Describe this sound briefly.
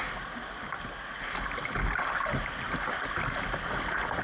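Whitewater rushing and splashing around a canoe running a rapid, with paddle strokes and short knocks and splashes against the hull.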